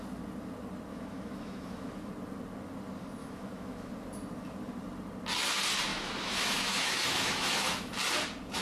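Heavy chainmail hauberk of butted galvanized-steel rings jingling and rattling as it is lowered and set down on a wooden floor: a long rush of ring noise starting about five and a half seconds in, then a few shorter clinking bursts. Before that, only a steady low hum.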